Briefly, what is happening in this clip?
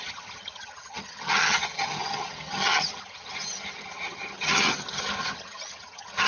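Radio-controlled car driving through shallow creek water and over wet gravel in bursts of throttle, its motor whining and tyres churning.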